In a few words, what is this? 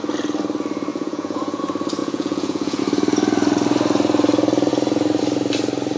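engine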